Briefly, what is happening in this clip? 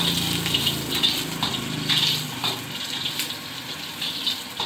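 Egg frying in hot oil in a steel wok: steady sizzling, with a metal spatula scraping and tapping against the wok.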